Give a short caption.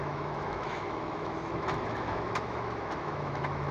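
Car engine and road noise heard from inside the cabin of a moving car.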